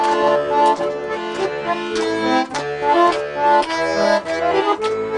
Оймяконский у., Респ. Саха (Якутия), Россия - Babushki v Oymyakone
Spring in Yakutiya. Just -15C/-20C. Some grandmoms travelling by UAZ-452 from Tomtor village to next village Oymyakon – one of the coldest villages in the world. On the way, they sang songs. When we arrived they met their friends – they still sang songs. It was spring holyday.
Sakha (Yakutiya) Republits, Russia, 10 April 2014